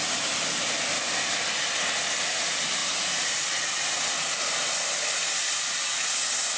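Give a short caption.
BR Standard Class 7 'Britannia' Pacific steam locomotive 70013 Oliver Cromwell.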